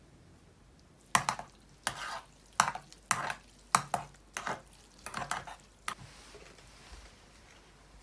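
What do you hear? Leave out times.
A utensil stirring food in a cooking pot, knocking and scraping against the pot in quick, irregular strokes that come in two main runs.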